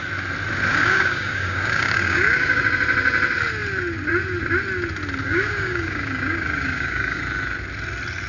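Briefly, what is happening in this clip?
Motorcycle engines and road noise heard from a rider's bike in a moving group of motorcycles.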